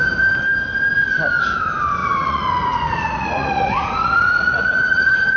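Emergency vehicle siren wailing: the pitch falls slowly over about four seconds, then sweeps quickly back up and holds high near the end.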